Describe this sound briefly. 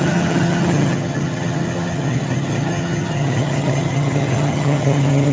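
Turbocharged diesel engine of a John Deere 6030 pro stock pulling tractor running hard.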